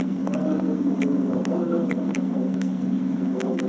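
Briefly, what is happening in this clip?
Irregular light clicks of taps on a phone's on-screen keyboard while text is typed, over a steady electrical hum, with faint voices in the background.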